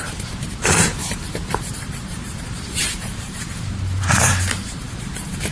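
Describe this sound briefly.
Coloured pencil hatching back and forth on paper: a faint, dry scratching in runs of rapid strokes, broken by four sharper knocks.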